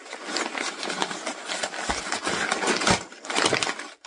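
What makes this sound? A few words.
packing paper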